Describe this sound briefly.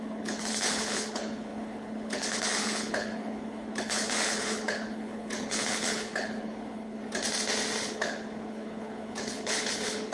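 MIG welder laying a row of short spot welds along a sheet-steel quarter-panel seam.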